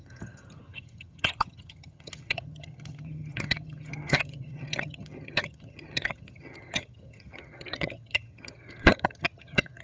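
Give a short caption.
Wet mouth sounds right at the silicone ear of a 3Dio binaural microphone.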